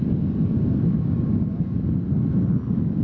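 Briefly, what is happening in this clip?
Boeing 787 Dreamliner's Rolls-Royce Trent 1000 turbofan engines running as the jet taxis on the runway.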